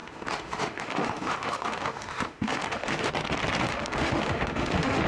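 Clear plastic bag crinkling and rustling as a coiled cable is pulled out of it. It sounds as a dense run of crackles that starts just after the opening and is loudest in the second half.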